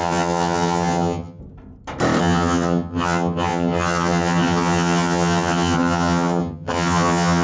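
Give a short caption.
Reciprocating saw cutting through the steel bed side of a square-body Chevy pickup.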